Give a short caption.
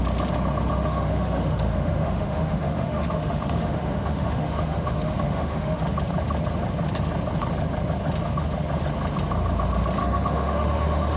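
Piper PA-28's single piston engine running steadily, heard inside the cockpit.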